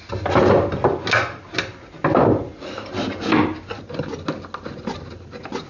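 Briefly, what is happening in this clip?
Wooden parts of a cantilever sewing box handled during assembly: oak slats and plywood boxes knocking and rubbing together, and small screws turned in with a screwdriver. Irregular clicks and knocks, with a few sharper knocks among them.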